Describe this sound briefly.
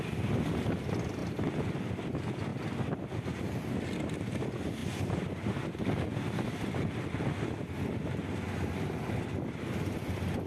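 Motorized fishing boat running over choppy water, its engine drone mixed with waves and heavy wind buffeting the microphone.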